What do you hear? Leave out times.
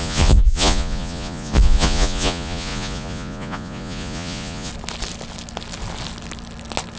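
Bubble wrap being popped by hand: plastic crinkling as it is twisted, broken by sharp single pops at irregular intervals.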